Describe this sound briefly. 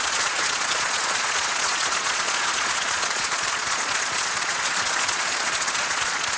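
Studio audience applauding, many hands clapping at once in a steady, dense patter, heard on a 1950 radio transcription-disc recording.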